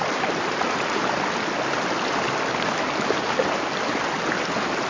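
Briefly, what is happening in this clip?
Fast river water rushing and churning in turbulent white-capped waves past concrete piers: a steady, unbroken rushing noise.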